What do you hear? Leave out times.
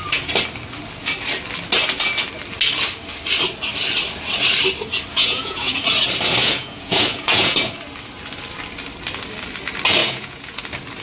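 Metal spatula clanging and scraping against a wok as fried rice is stir-fried, with sharp strikes in irregular clusters over a steady sizzle.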